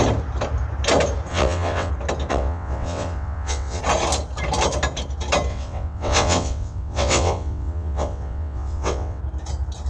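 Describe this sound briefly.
Irregular knocks and clicks as a large elm slab is handled on a portable band sawmill's bed, over a steady low hum.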